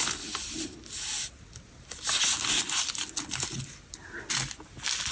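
Soft rustling and scratching of hands at work: small plastic bags of diamond-painting drills crinkling and a pen ticking off a colour on the paper chart, in short irregular bursts.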